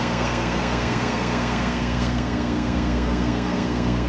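A machine running with a steady low hum and overtones, unchanging in pitch.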